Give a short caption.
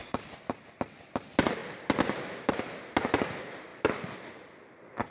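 Aerial fireworks bursting in quick succession, sharp bangs with crackle trailing after them.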